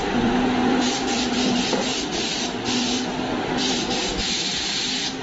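Paint spray gun hissing in repeated bursts as the trigger is pulled and released, several times over, with a faint low hum underneath.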